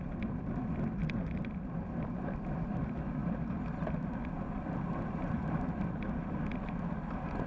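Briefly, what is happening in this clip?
Wind rumbling steadily on the microphone of a bike-mounted camera on a road bike riding at speed in a group, with road and tyre noise underneath. A few sharp clicks and knocks stand out.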